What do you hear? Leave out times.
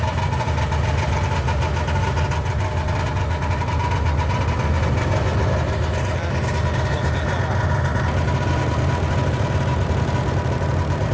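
Snowmobile engine running steadily under way.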